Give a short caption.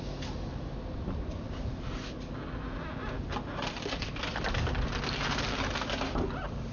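Handling noise from a large solar water heater pressure tank being turned and rolled over on a tiled floor: irregular knocks and clicks.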